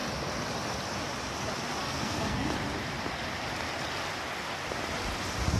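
River in flood, fast brown water rushing and churning past a bridge pier in a steady rush, with a brief low bump near the end.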